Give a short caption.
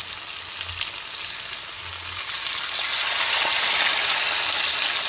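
Corned beef fritters frying in hot vegetable oil in a pot.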